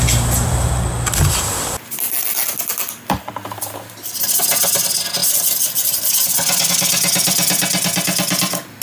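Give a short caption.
Razor blade scraping cured urethane off a car's rear window glass wetted with Windex, in repeated short scraping strokes with brief pauses.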